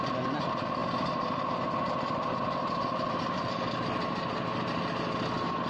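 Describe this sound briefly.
Air compressor running steadily with a fast, even pulsing, its motor started through a timer relay that stands in for a failed centrifugal switch.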